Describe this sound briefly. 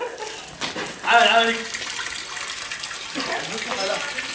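Long-handled floor brush scrubbing a wet tiled floor in quick, even strokes.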